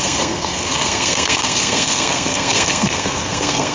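Dry rice straw rustling and crackling as people step and crouch in it, with a brief cluster of louder crackles about one and a half seconds in.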